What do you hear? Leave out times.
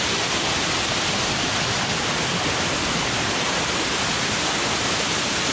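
Steady rushing water of forest waterfalls running full after heavy rain.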